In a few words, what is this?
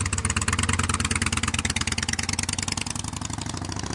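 motorcycle engine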